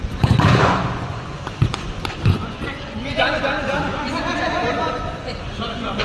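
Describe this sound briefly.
Players shouting to each other during a football game, with the thuds of the ball being kicked.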